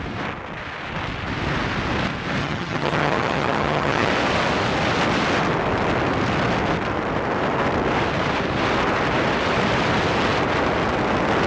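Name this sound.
wind noise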